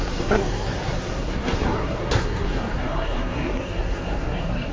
Amsterdam Airport Schiphol, Netherlands - cafe bar
October 2014